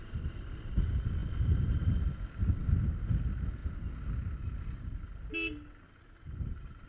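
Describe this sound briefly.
Royal Enfield Continental GT 650 being ridden.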